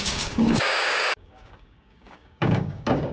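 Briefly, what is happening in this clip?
Paintbrush scrubbing zinc paint onto a bare steel body panel.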